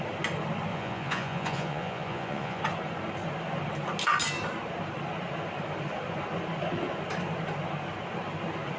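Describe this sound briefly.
Spoon clicking and clinking against a steel bowl and container while spice paste is put onto raw chicken pieces: a few light clicks.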